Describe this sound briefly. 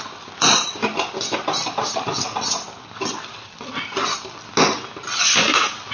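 A steel spoon stirs and mashes rice flour into hot water in a pan as it thickens into dough. The spoon scrapes and knocks against the pan in irregular strokes, with a few sharper knocks.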